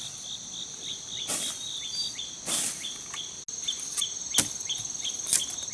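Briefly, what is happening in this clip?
Steady high-pitched insect chorus of forest crickets or cicadas.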